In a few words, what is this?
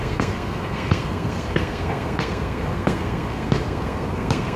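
impacts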